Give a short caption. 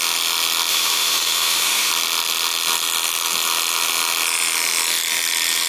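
Rotary-motor hair clipper with a 1A blade running steadily as it clears short hair close to the scalp in short up-and-down strokes. Its buzz shifts in tone a few times as the blade works through the hair.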